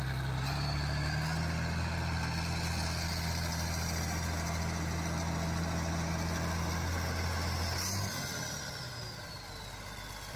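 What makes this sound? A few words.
tractor engine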